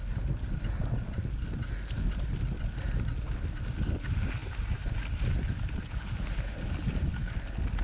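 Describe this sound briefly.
Wind buffeting the microphone.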